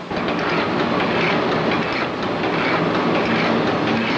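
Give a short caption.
Automated spark plug production machinery running.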